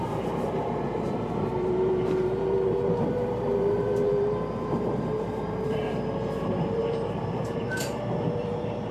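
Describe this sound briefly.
JR West 223 series 5000-subseries electric train with a Mitsubishi IGBT-VVVF inverter under way. The motor whine climbs slowly and steadily in pitch as the train gathers speed, over the rumble of wheels on rail, with a few light clicks.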